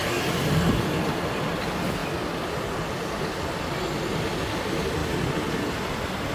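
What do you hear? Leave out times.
Steady traffic and street noise, a constant rumble of passing vehicles with no single event standing out.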